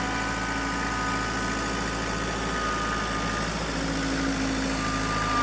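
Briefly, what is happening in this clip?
Kubota B3030 compact tractor's three-cylinder diesel engine running steadily while carrying a load of brush and a stump on its front loader forks.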